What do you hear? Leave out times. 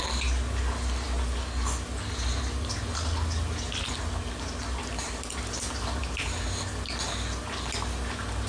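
A toddler chewing finger food.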